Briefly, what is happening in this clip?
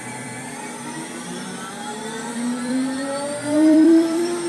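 Water-cooled CNC router spindle (24,000 rpm top speed) running with a whine that changes pitch as its speed is varied.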